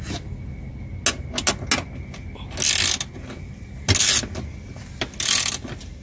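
Socket ratchet wrench tightening a nut onto a bolt, with a few sharp metal clicks and then four short bursts of ratchet clicking as the handle is swung back. A steady low hum runs underneath.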